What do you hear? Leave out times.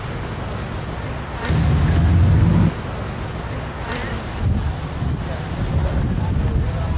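Outdoor street ambience: a steady rumble of traffic and wind on the microphone, with faint voices.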